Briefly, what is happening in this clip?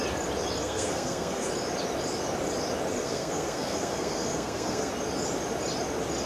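A steady, evenly pulsing high-pitched insect chirping over a low background hum of outdoor noise.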